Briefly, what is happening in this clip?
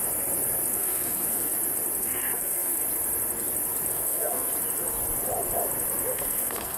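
Steady high-pitched chirring of insects in dry grass.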